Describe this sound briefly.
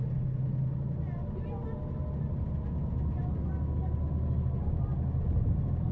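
Onboard recording of a 2009 MAN 18.310 HOCL-NL compressed-natural-gas city bus under way: a steady low engine drone with a faint whine from the driveline and ZF Ecomat automatic gearbox that drifts up and down in pitch.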